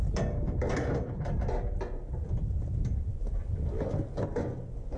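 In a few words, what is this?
cattle chute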